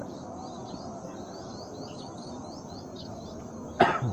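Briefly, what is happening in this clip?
Open-air rural ambience: birds chirping in quick repeated calls over a steady high insect drone.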